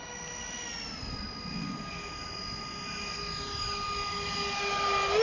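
The twin 70mm electric ducted fans of an RC Boeing 737 MAX-8 model airliner whining in flight. The pitch falls about half a second in and holds steady, then jumps up sharply near the end as the sound gets louder.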